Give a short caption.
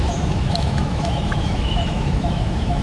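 Outdoor ambience.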